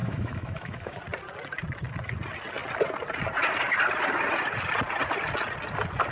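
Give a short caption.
Lava flow front advancing under a bridge: a rough rumbling noise with crackling and clattering as glowing rock chunks break off and tumble.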